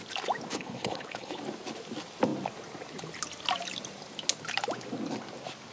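Shallow water in a plastic paddling pool splashing and sloshing irregularly as Shetland sheepdog puppies paw and snap at it, with small drips as a toy is lifted out of the water.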